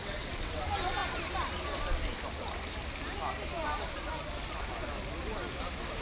海興海水游泳池, Keelung City - Seawater pool
Traffic Sound, Seawater pool
Keelung City, Taiwan, 2 August, ~16:00